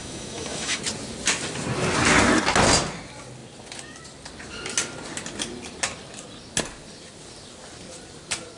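A house door swinging shut with a bang about two and a half seconds in, followed by a few light clicks at the lock as it is locked.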